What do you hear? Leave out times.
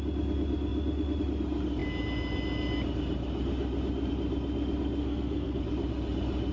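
Coyote 5.0 L V8 in a swapped Mustang, breathing through a Corsa Xtreme exhaust, idling loud and steady just after being started, with a deep rumble and no revving. A faint high steady whine sits over it.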